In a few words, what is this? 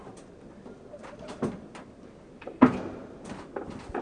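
boxing bell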